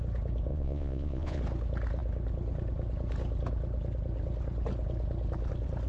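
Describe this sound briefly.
Fishing boat's engine running steadily as a low rumble, with short irregular clicks scattered throughout.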